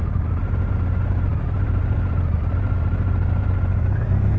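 Touring motorcycle engine running steadily at low speed, a low hum with a thin steady whine that rises slightly about four seconds in.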